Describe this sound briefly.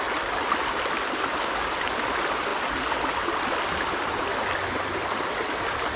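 Shallow, rocky brook running steadily over stones in riffles.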